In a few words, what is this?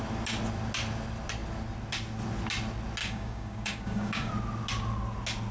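sticks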